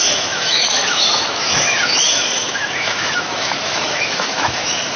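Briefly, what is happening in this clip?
Birds chirping in the background over a steady high hiss, with a few light clicks and rustles of a nylon strap being worked through a plastic buckle.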